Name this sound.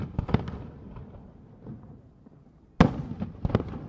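fireworks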